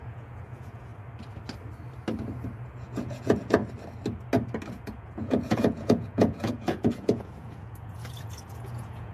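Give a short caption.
Hand work in the metal fuel pump access opening of a car floor.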